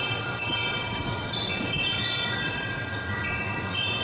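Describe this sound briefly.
Wind chimes ringing, many overlapping metal tones struck in turn and left to ring.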